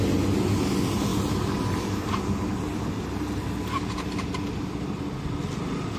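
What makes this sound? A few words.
motorcycle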